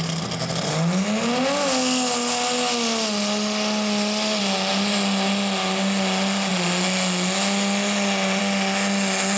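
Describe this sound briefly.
Super stock pulling tractor's engine running hard at high revs under load as it drags the weight sled.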